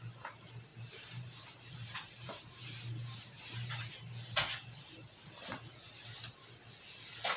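Cloth wiping marker writing off a whiteboard: a faint rubbing hiss in irregular strokes that starts about half a second in and stops just before the end.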